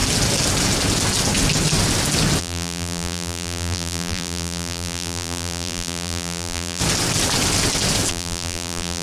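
Rain falling steadily, with scattered drop taps through the steady hiss; it cuts off suddenly near the end.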